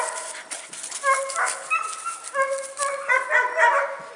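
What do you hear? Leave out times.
Puppy yipping and whining in repeated runs of short, high-pitched cries, with a crackly rustle of dry grass and leaves underneath.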